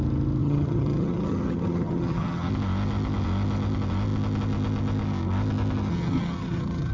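Touring bagger motorcycle's engine revved up and held at high revs for a burnout, the pitch wavering a little before the revs drop away near the end.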